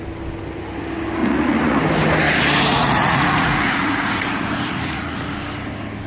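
A car passing by on the road, its tyre and engine noise swelling to a peak about two and a half seconds in, then fading away.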